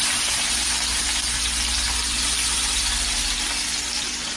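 Chopped onions sizzling steadily in hot oil in a stainless steel wok, easing a little near the end.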